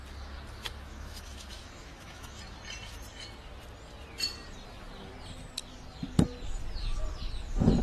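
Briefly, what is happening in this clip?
A kitchen knife peeling onions: scattered light cuts and scrapes at the papery skins, with faint birdsong in the quieter stretches.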